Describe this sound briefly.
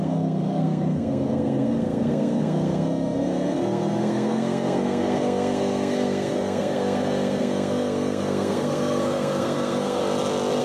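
Gasoline engine of a Dodge pickup truck pulling a sled under full load.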